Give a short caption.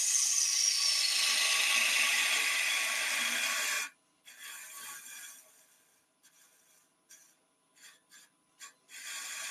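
A woodturning gouge cutting wood spinning on a lathe, in a series of scraping cuts.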